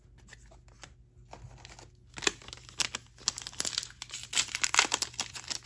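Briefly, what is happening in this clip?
Crinkly wrapper of a trading card pack being torn open and crumpled.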